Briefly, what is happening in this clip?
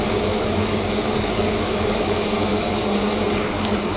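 Steady electric drone of running soldering rework equipment (the preheater and hot air station): a low hum with a fan-like hiss.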